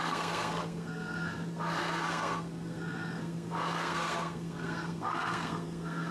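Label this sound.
blowing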